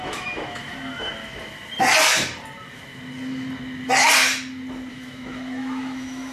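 Aoimori Railway 703 series electric train pulling to a stop, heard from inside the carriage: a faint falling whine and low rumble at first, then two short, loud bursts of hissing air from the train's pneumatics about two seconds apart, with a steady low hum setting in after the first.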